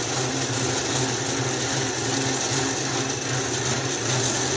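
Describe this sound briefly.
Belt-driven bobbin winding machine running steadily, winding muga silk yarn onto bobbins: an even mechanical hum.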